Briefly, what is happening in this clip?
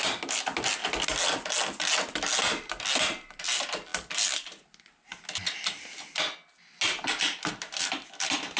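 A 3/8-inch ratchet with a 19 mm socket clicking rapidly as it tightens nuts onto mounting studs. The clicks come in long runs.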